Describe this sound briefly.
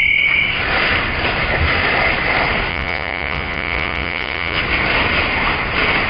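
Night insects chirring in a steady, high-pitched, pulsing drone.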